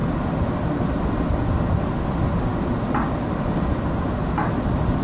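Steady low room noise with the faint sounds of hands kneading soft biscuit dough in a glass bowl, and two brief faint sounds about three and four and a half seconds in.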